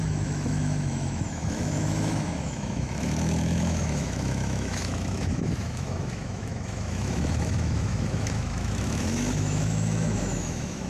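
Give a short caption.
Off-road 4x4 engine revving hard in repeated surges, its pitch rising and falling again and again as it works under load on a steep climb, with a high whine that rises and falls with the revs.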